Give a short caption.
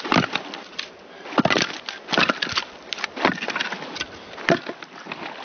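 Split firewood logs knocking and clattering as they are handled and stacked.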